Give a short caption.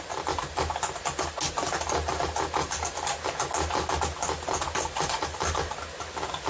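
Jelly Comb full-size wireless keyboard with round keycaps being typed on: a fast, uneven run of faint, soft key clicks, on the quiet side for a keyboard.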